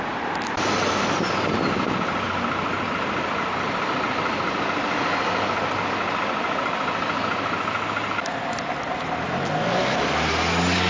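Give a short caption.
City bus running.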